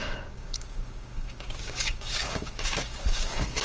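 Paper greeting cards being handled: soft rustles and crinkles with a few light taps as one card is opened and the next is picked up from the pile.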